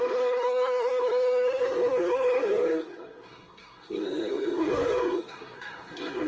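Steam locomotive's chime whistle blowing as it passes: one long blast, a shorter blast about three and a half seconds in, and another long blast starting near the end, with steam hissing underneath.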